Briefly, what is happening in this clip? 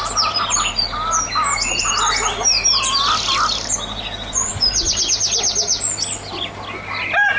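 Farmyard bird sounds.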